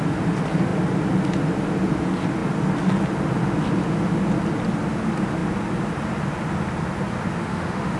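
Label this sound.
engine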